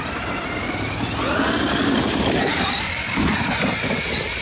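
Large Traxxas electric RC monster truck driving over dirt: its brushless motor whines, the pitch rising and falling with the throttle, over the noise of the tyres, with a knock about three and a half seconds in.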